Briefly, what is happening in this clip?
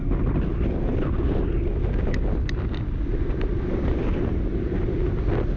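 Wind buffeting a moving camera's microphone: a loud, steady low rumble.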